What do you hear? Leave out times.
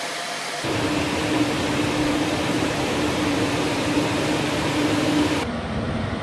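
A cordless circulator stand fan with a BLDC motor running, a steady rush of air with faint whining tones.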